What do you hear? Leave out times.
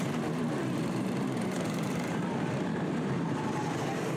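Several quarter midget race cars' small single-cylinder engines running together, loud and continuous, their pitches rising and falling as the cars circle the oval.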